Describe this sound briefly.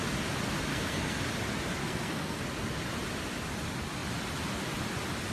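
Hurricane wind gusting through large trees, a steady rushing noise of tossing branches and leaves.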